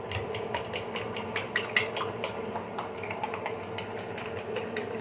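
Quick, irregular clicking of a metal utensil against a bowl, about four to six strokes a second, as when beating eggs with a fork, over a steady low hum.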